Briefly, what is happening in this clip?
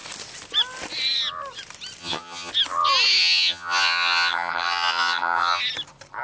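Loud, high-pitched shrieking.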